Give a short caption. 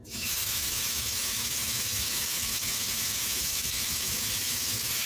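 Marinated chicken drumsticks sizzling in hot oil in a pan.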